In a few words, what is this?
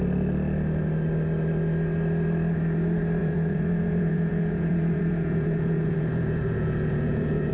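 motorcycle engine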